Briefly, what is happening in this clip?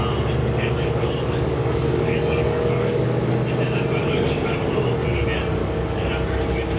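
Cabin sound of a Mercedes-Benz O530 Citaro bus under way, its OM906hLA diesel engine and Voith automatic gearbox giving a steady drone. The drone steps and bends in pitch a few times as the bus changes speed, with passengers talking over it.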